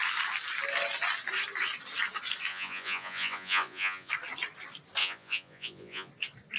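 Crowd applause and cheering fading away, thinning out into scattered individual claps and the odd faint voice.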